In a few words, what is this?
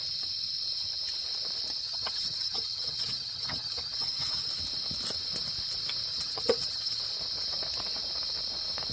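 insects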